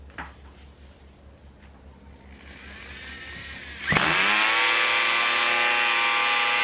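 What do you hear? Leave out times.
Corded electric drill driving a 1.5-inch hole saw into a black plastic container.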